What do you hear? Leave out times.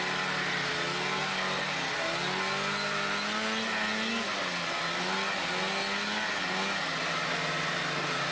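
Polaris Indy snowmobile engine running under way.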